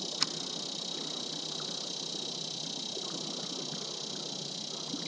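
Steady outdoor background: a constant high-pitched hum over a low rustling noise, with one sharp click about half a second in.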